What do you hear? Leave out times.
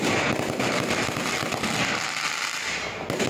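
Aerial fireworks going off in a dense, rapid barrage of bangs and crackles.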